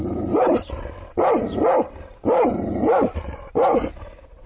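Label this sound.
dog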